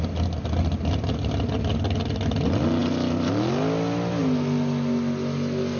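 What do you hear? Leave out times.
Sand drag race truck engines idling with a rough, uneven beat.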